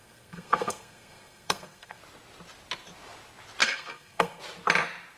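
Metal parts of a dial-indicator setup on a Craftsman/Atlas 618 lathe being handled: about six sharp metallic clinks and knocks, the loudest about half a second in.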